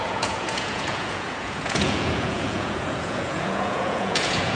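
Ice hockey rink sound: a steady wash of arena noise with several sharp clacks of sticks and puck, the loudest about two seconds in.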